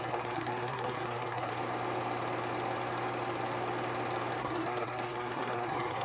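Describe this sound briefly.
Film projector running, a steady mechanical whirr and clatter over a low hum, likely from transferring a silent home movie.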